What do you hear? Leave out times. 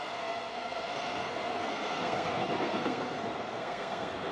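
Container freight train wagons passing at speed.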